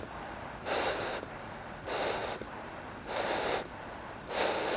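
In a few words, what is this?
breathing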